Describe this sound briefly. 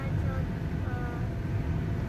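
Steady low road and engine rumble inside the cabin of a moving car, under a child's high-pitched talking.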